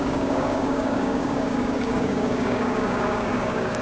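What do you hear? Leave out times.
A motor truck's engine running steadily.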